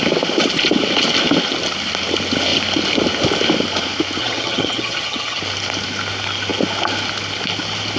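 Rain-swollen creek flowing, a steady wash of water, with scattered light knocks and clatters throughout. A low steady hum comes in about two and a half seconds in.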